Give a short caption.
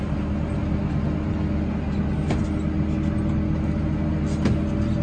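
Tractor engine running, heard from inside the cab, with scattered rattles and clicks.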